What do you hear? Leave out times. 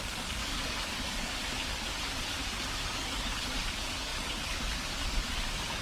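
Tillingbourne Waterfall, a tall multi-tier woodland cascade, rushing steadily as it falls into a pool.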